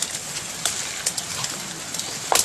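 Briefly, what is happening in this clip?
Dry banana leaves rustling and crackling as they are grabbed and pulled by hand, with several sharp snaps at irregular intervals.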